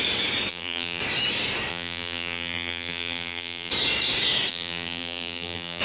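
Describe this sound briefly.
Canaries chirping and twittering in many short high calls.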